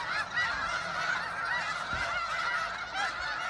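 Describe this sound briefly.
A huge flock of snow geese calling, a dense unbroken din of overlapping honks.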